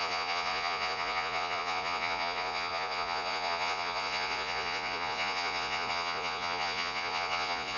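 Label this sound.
model steam engine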